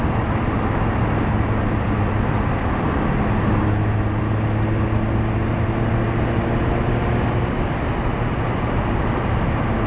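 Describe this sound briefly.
Loud, steady tyre roar on asphalt picked up at the bumper of a Mazda MX-5 ND2, with the car's four-cylinder engine and exhaust running underneath. The engine note drops out and returns at a new pitch several times as gears are shifted.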